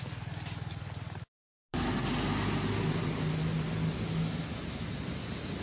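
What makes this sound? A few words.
ambient noise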